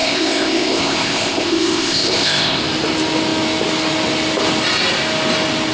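Steady machine hum holding one constant tone, broken by two pairs of sharp knocks, one about two seconds in and one about four seconds in.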